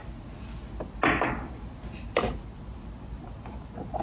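Light knocks and clicks of small objects being picked up and set down on a hard tabletop: two close together about a second in, one more near the middle, and a louder clatter near the end.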